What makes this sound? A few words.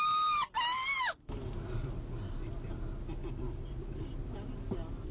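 scream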